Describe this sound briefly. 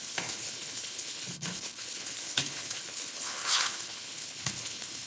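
Hands patting and pressing arepa dough.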